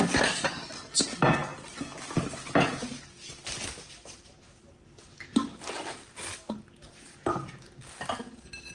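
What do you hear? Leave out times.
Porcelain plates clinking and knocking against each other and a plastic cake dome as they are handled and taken out of their packaging: a few irregular sharp knocks.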